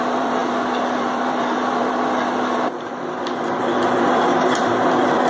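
Coil-spring whisk stirring a hot chocolate mixture of melted butter, sugar and cocoa in a steel saucepan, with light metal clicks against the pot in the second half, over a steady hum.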